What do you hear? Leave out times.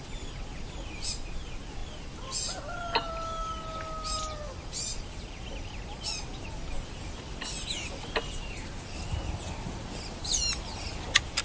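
Wild birds calling.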